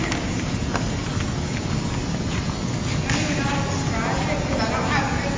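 Indistinct, echoing chatter of several people in a gymnasium, with a few scattered sharp knocks.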